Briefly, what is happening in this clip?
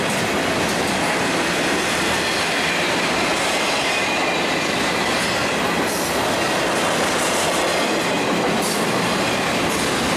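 BNSF double-stack container freight train rolling past: a steady rumble and clatter of steel wheels on the rails, with scattered clicks over the rail joints and a thin, high squeal from the wheels.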